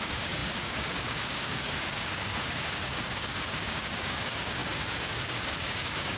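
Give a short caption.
Wachirathan Waterfall pouring down its rock face: a loud, steady rush of falling water with no let-up.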